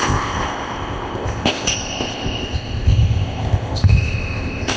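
Badminton rally: rackets strike the shuttlecock three times, a second or more apart. Between strokes, court shoes squeak on the sports-hall floor and footsteps thud.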